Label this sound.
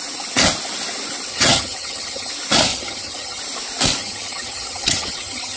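knocking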